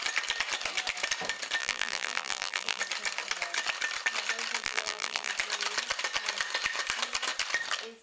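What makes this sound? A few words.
cocktail shaker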